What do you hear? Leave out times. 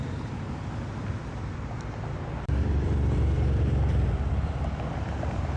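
Classic cars driving past, their engine and tyre noise growing louder as they come near.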